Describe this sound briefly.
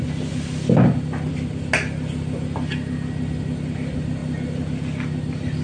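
Plastic pattern ruler knocked and shifted on a cutting table.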